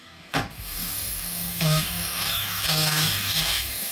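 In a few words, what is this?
rotary tool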